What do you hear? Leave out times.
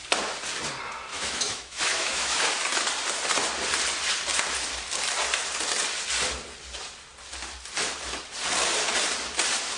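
Bubble wrap and plastic film crinkling and rustling as they are handled and pulled off by hand, a dense run of crackles broken by a few short pauses.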